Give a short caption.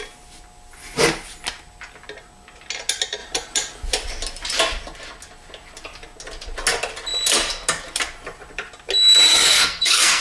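Clicks of a bolt and plastic key box being handled.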